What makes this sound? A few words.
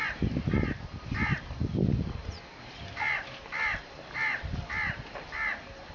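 bird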